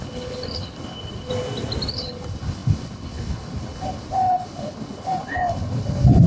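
Background birdsong: a few soft, low, level notes about a second apart, a thin high whistle and short rising chirps, then a quick run of short hooked notes. Near the end a loud low rumble sets in and drowns them out.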